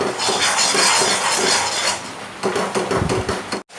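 A metal spoon stirs and scrapes a thick, sticky milk-powder mixture around a kadhai in uneven rubbing strokes as the peda dough thickens. The sound cuts out briefly near the end.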